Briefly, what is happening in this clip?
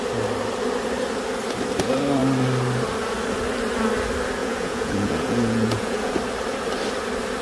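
A honeybee colony buzzing in a steady hum around an opened hive.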